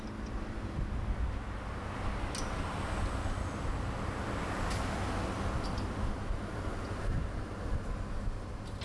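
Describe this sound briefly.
Steady, loud workshop background noise: a rushing din with a low hum. A few sharp metallic knocks come through as the steel frame is handled.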